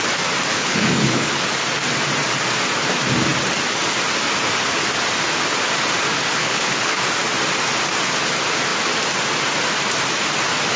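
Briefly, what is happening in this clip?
Steady rain falling on a concrete path and plant pots.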